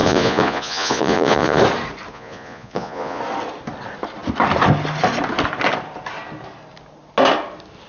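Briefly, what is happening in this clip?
Unpacking a turkey roaster: styrofoam packing and cardboard scraping and rustling in several separate bouts. The removable metal roasting pan is lifted out of the roaster's base and set down on a stone counter with knocks.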